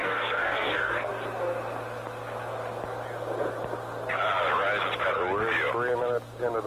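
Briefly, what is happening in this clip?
Radio voice transmissions from the launch communications loop, thin and cut off above the mid-range, over a steady low hum.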